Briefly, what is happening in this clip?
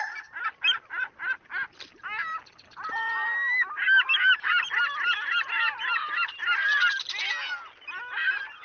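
A flock of birds calling, many calls overlapping.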